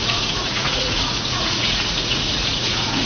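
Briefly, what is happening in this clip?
Steady sizzle and crackle of food frying in hot grease on the stove: french fries in oil and beef burger patties in a skillet.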